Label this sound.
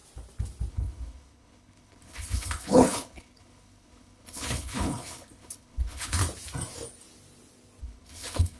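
dog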